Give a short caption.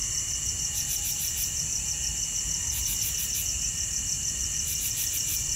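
Night chorus of crickets: a steady high trill.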